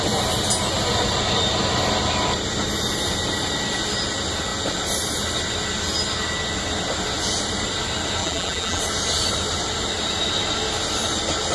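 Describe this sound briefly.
Amtrak Auto Train's bilevel passenger cars rolling steadily past: continuous wheel-on-rail noise.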